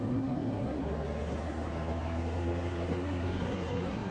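An engine running steadily with a low hum over noisy outdoor roar; it cuts off abruptly near the end.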